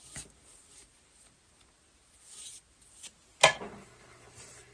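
Soft swishes of a brush spreading thinned glue over a tumbler. A sharp knock comes about three and a half seconds in, followed by a faint steady hum.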